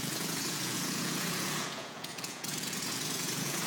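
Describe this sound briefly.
Motorcycle engine running hard under throttle as the bike circles the vertical wooden wall of death.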